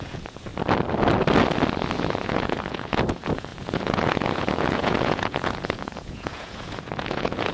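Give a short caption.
Wind rushing over a skier's body-worn camera microphone and skis hissing across the snow during a downhill run.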